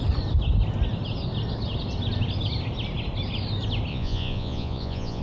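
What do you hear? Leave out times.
Many small birds chirping at once, a dense run of quick overlapping chirps.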